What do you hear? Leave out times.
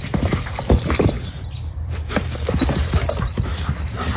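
Shepherd dog playing with a rubber ball.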